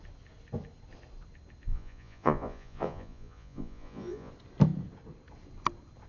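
Scattered taps, knocks and rustles of trading cards and packs being handled on a tabletop, with about seven sharper knocks spread irregularly through it.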